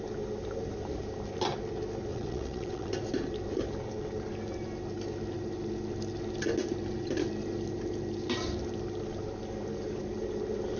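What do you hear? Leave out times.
Potato-and-meat curry bubbling at the boil in an aluminium pot over a steady hum, with a handful of sharp metal clicks of the ladle or lid against the pot.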